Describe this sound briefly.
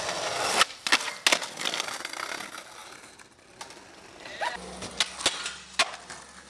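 Skateboard wheels rolling over concrete and pavement, with repeated sharp clacks of the board popping and landing.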